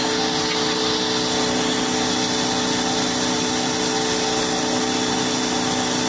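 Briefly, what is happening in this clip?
3D printer extruding filament from its hot end.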